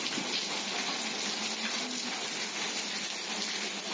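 Heavy rain falling steadily, an even hiss of water.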